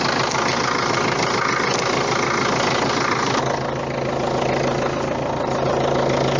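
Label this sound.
tractor engine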